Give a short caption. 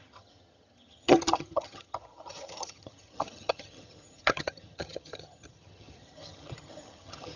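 Firewood sticks being broken and handled: a string of sharp, uneven cracks and knocks.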